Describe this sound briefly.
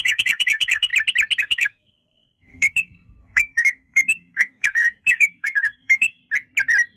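Yellow-vented bulbul (trucukan) singing.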